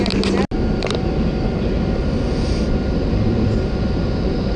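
Railway station ambience: a steady low rumble with a faint steady hum, after a few sharp clicks in the first second.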